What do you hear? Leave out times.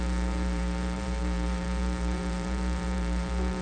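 Steady electrical buzz: mains hum with many overtones that holds the same pitch and level throughout.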